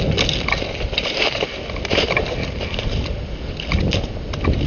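Footsteps crunching over dry brush, twigs and loose soil, an irregular crackle of several steps a second over a low rumble on the microphone.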